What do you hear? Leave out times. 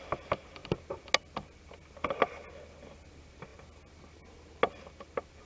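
Handling noise as the camera is picked up and repositioned.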